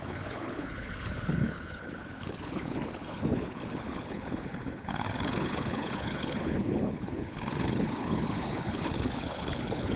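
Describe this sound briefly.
Max Buffalo 6x6 amphibious ATV's engine running under load as it crawls over rocky ground and drives off, its level rising and falling, with a few sharp knocks.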